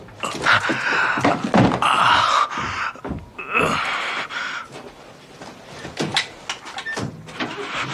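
A man gasping and groaning in pain through clenched teeth, in several breathy spells, with a heavy thud about one and a half seconds in and a few lighter knocks.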